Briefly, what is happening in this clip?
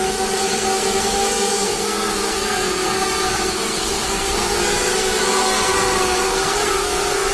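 FPV multirotor's electric motors and propellers whining steadily, heard from the onboard camera.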